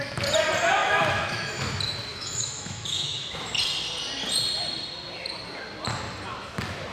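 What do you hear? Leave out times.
A basketball game on a hardwood court: the ball bouncing on the floor at intervals, with players' indistinct calls and voices, all echoing in a large gym.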